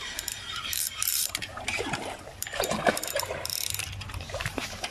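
Fishing reel cranked to wind in line on a hooked carp: the reel's gears whirring and clicking irregularly.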